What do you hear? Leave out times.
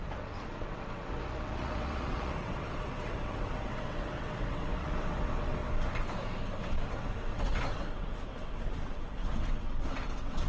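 Mercedes-Benz Citaro C2 Euro 6 city bus standing with its engine idling, a steady low rumble with a hum that drops out and comes back.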